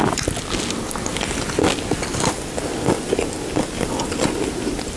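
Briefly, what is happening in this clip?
Close-miked chewing of pork belly gimbap with lettuce and pickled radish: a steady run of wet, crisp crunches and mouth clicks.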